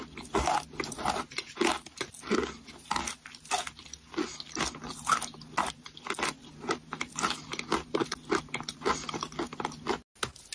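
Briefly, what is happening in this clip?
Close-miked chewing of a chalk block spread with a wet paste: dense crisp crunches, crackles and scraping grinds between the teeth, over a faint steady low hum.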